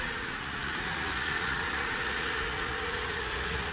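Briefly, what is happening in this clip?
Kubota M6040SU tractor's diesel engine running under load as it pulls a loaded trailer through mud.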